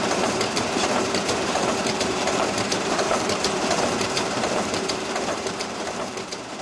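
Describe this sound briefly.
Steady crackling, grinding machine noise over a constant hum, typical of an office photocopier running.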